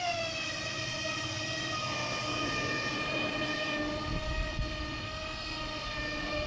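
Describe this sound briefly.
Handheld electric trim router whining steadily as it cuts a groove into a wooden door panel.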